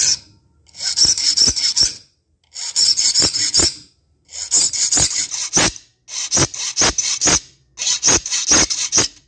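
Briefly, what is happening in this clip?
Triangular file rasping across the teeth of a handsaw clamped in a vise.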